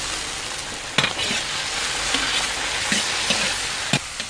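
Pork hock chunks sizzling steadily in a large iron wok in oil and dark soy sauce. A metal ladle stirs them, scraping the wok and knocking sharply against it about five times.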